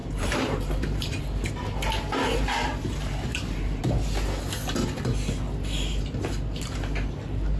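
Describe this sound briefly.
Hand-eating at the table: fingers squishing and mixing rice against stainless steel plates, with many small scrapes and taps on the metal.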